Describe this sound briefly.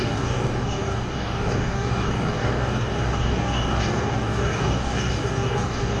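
Kubota tractor's diesel engine running steadily at working speed while towing a wheel rake through cut hay.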